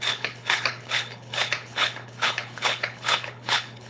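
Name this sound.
pepper mill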